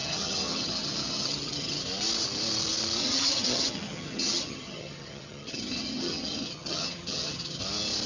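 2019 GPXMoto TSE250R two-stroke dirt bike engine being ridden, its revs rising and falling repeatedly as the throttle is worked, easing off briefly about five and a half seconds in before picking up again.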